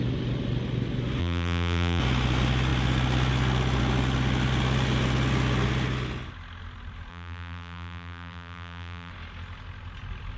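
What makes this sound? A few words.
tractor engine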